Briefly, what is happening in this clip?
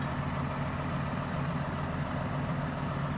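Tractor engine idling steadily, a constant low hum with no change in speed.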